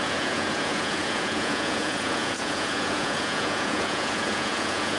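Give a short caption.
John Deere 5320 tractor's diesel engine running steadily under load while the John Deere 270 disc mower cuts grass hay, heard from the operator's seat as one even, dense mechanical noise.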